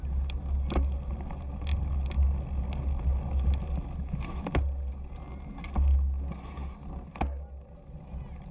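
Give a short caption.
Steady low wind rumble on the microphone of a 2017 Fuji Jari 1.5 gravel bike ridden in a cyclocross race pack, with frequent sharp rattles and knocks as the bike jolts over rough, rutted dirt.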